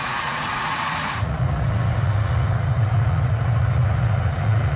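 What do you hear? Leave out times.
Fendt Vario 936 tractor's diesel engine running steadily under load while pulling a 10 m Bednar Swifterdisc disc cultivator.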